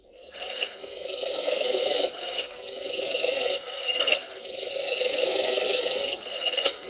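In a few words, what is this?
toy snake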